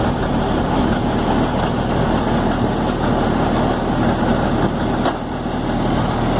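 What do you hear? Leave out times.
A John Deere tractor engine runs steadily while pulling a Redlands SBA 330 mini round baler as it gathers straw.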